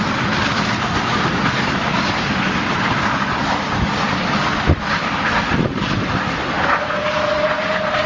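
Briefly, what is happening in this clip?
Steam-hauled passenger train rolling out of a station: a steady running noise of the coaches on the track.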